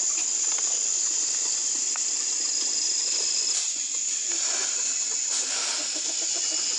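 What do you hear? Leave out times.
Insects trilling steadily at a high pitch.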